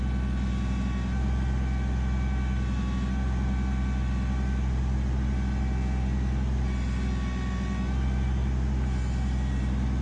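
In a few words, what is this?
tractor engine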